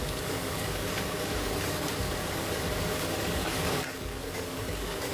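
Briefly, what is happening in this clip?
Diced beef and onions sizzling in a frying pan as a wooden spoon stirs them, with scattered scrapes and clicks of the spoon. Underneath runs the steady hum of a kitchen range-hood extractor fan.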